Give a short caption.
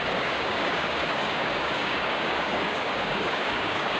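Steady rush of running water, as water pours from a pipe into a plastic gallon jug.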